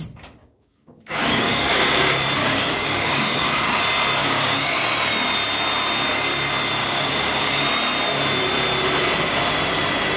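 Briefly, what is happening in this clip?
Handheld power tool working on the truck's steel frame, running with a steady high whine whose pitch dips briefly as it bites.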